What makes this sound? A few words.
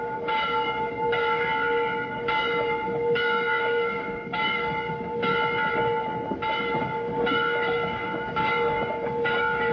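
bell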